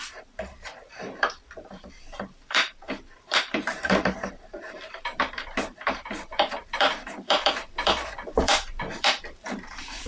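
Irregular small clicks and taps of a screwdriver driving a small screw into plastic model parts, growing louder and more frequent about two and a half seconds in.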